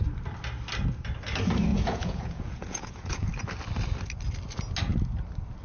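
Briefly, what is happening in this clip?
Keys jangling and a padlock and chain rattling and clicking against the metal post of a chain-link gate as it is unlocked and opened. Scattered clicks and knocks come over a steady low rumble.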